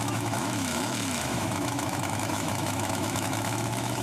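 Modified Chevy mud truck on tractor tires idling loudly, its engine note dipping and rising briefly about a second in.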